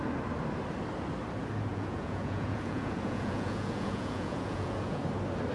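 Steady urban background noise, an even wash like distant traffic, with a low hum in the middle.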